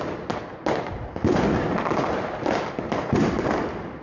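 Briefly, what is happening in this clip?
A dense barrage of fireworks: loud bangs and booms one after another, each trailing off in an echo, with crackling between them.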